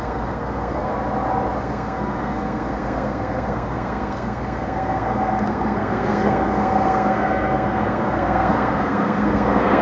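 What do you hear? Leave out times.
Bombardier Dash 8 Q400 turboprop on approach with its landing gear down, the drone of its twin turboprop engines and propellers growing steadily louder as it passes low overhead.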